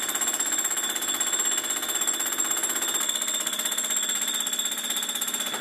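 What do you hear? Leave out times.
Milling machine fly cutter taking a facing pass across a metal plate: the single tool bit's interrupted cut makes a fast, steady rattle, over a steady high-pitched whine.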